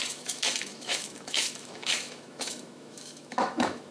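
Hand-twisted spice mill grinding: a series of short crunching turns, about two a second. Near the end, two sharper knocks, the loudest sounds, as of a hard object set down on the counter or bowl.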